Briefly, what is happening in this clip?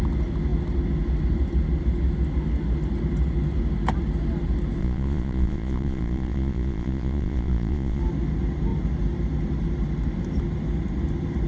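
Steady low rumble of a Boeing 737's cabin as the airliner taxis after landing, its engines at low thrust, with a steady hum underneath.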